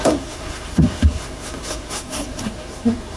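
Rustling and knocking as a person gets up off a piano bench and moves about. Two soft low thumps about half a second in are the loudest sounds, followed by a run of small clicks and rubbing as she comes close to the recording device.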